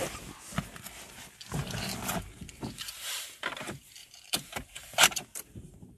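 Clicks, knocks and rustling from someone moving about inside a Renault Clio's cabin and handling its controls. About five and a half seconds in these stop and a steady low hum takes over.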